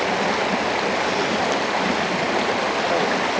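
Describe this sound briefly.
Mountain headwater stream running over rocks in a small cascade: a steady, even rush of water.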